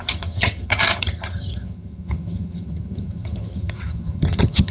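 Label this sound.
trading cards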